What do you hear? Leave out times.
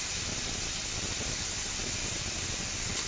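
Frozen pork belly sizzling on an electric grill pan: a steady hiss.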